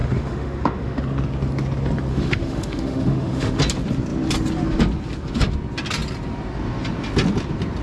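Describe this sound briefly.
A boat motor running steadily under a series of sharp knocks and clatter as a landing net holding a spring Chinook salmon is swung aboard and set down on the boat's metal diamond-plate deck.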